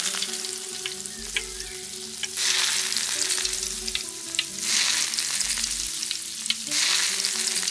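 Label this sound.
frying fish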